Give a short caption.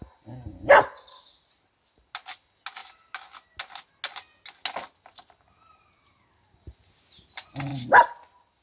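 English Setter barking at a hand brush lying in a dustpan.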